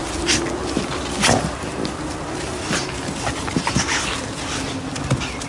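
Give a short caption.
Two dogs play-wrestling on grass: scattered scuffling and rustling as they tussle.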